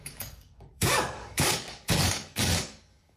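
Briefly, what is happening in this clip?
Central Pneumatic Earthquake air impact wrench hammering a 21 mm lug nut in short trigger bursts.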